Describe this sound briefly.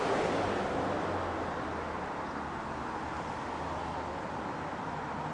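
Road traffic noise.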